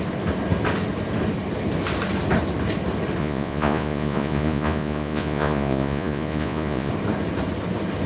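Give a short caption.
Indesit IDC8T3 8 kg condenser tumble dryer running mid-cycle: a steady low hum from the turning drum and motor.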